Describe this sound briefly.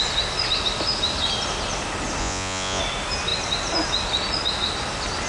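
Several small songbirds singing at once: overlapping chirps and quick rattling trills, over a steady outdoor background with a faint low rumble at times.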